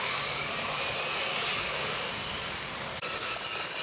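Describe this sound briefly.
A pair of Westland Gazelle HT3 helicopters flying a display, their Astazou turboshaft engines and fenestron ducted tail rotors giving a high whine over a steady rotor rush.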